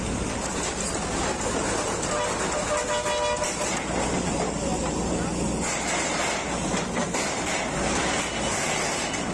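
JCB backhoe loader's diesel engine running as it tears down corrugated metal sheet sheds, with sheets of metal clattering and crashing, and voices in the background.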